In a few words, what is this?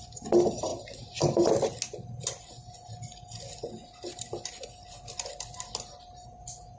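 welding machine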